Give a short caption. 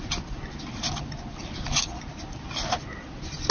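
Babylon 5 collectible card game cards being thumbed through by hand one at a time.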